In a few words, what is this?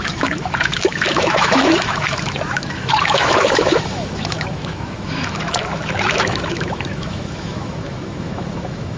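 water splashing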